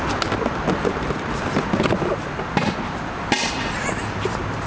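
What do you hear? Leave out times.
A firecracker going off muffled inside a closed foam-mat box: a few sharp pops.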